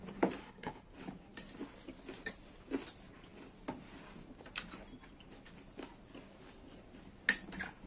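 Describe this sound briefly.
A metal spoon clinking and scraping against a small glass bowl, in scattered short clicks.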